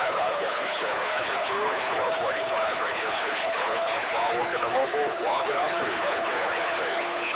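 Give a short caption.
CB radio receiving a weak long-distance skip (DX) transmission: a voice buried in heavy static.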